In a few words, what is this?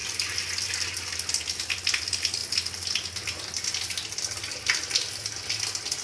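running water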